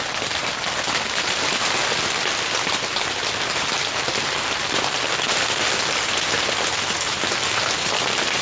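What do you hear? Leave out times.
Heavy rain falling steadily, with many separate drops striking close by.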